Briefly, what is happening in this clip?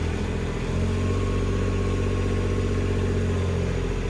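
Kubota utility vehicle's engine running steadily under load as it pulls on a winch cable to drag a hung-up tree, its pitch shifting a few times.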